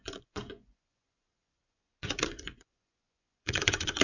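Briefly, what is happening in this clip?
Computer keyboard typing in short bursts of rapid keystrokes.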